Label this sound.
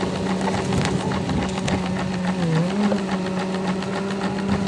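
car engine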